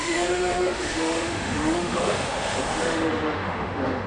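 People talking indistinctly over a steady hiss, which cuts off about three seconds in.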